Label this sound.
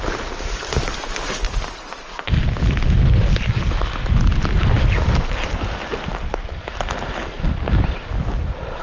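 footsteps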